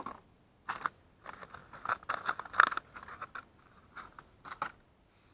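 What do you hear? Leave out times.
Hands handling a cardboard box and plastic packaging: a string of short rustles and scrapes.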